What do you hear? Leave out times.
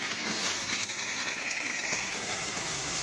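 Traffic driving through floodwater on a city street: engines, including a city bus, running steadily over a constant wash of tyre and water noise.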